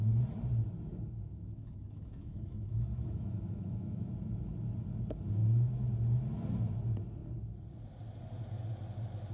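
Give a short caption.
A 1968 Ford Mustang's 289 cubic inch V8 with a four-barrel carburettor running.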